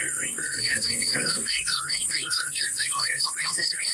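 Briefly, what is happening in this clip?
Many birds chirping and calling over a steady, rapid high-pitched pulsing and a constant high hiss: a tropical outdoor chorus of birds and insects.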